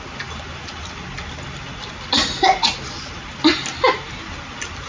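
A woman coughing in two short fits, three coughs then two, as the chili heat of spicy instant noodles catches her throat.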